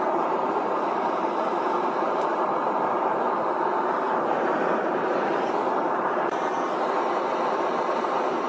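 Propane burner of a Devil Forge melting furnace running, a loud, even rush of gas flame.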